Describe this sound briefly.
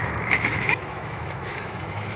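BMX bikes riding over dirt jumps, with tyres on loose dirt and scattered rattles and clunks from the bikes, over a steady outdoor hiss.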